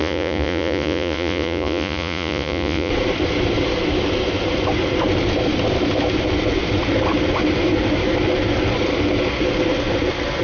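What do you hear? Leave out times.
Bambu Lab A1 3D printer running a print, its stepper motors and fans sped up tenfold into a steady, dense whir.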